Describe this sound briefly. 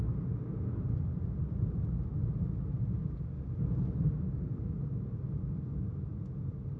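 Steady low road and engine rumble inside a moving car's cabin.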